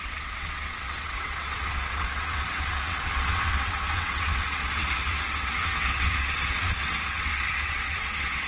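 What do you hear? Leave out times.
Racing kart engine running at speed.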